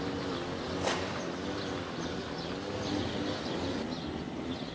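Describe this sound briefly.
Outdoor ambience: doves cooing over and over in short arching calls, with small birds chirping high above them and a steady low rumble underneath.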